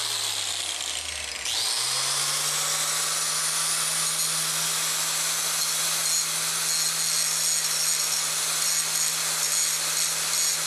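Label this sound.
angle grinder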